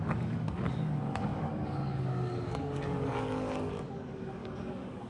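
Race car engine running past on the circuit, its note shifting in pitch, with a few sharp clicks; the sound eases a little about four seconds in.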